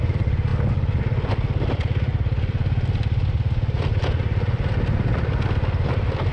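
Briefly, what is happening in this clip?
Small motorcycle engine running steadily while riding over a bumpy dirt track, with frequent clatter and knocks from the rough ground.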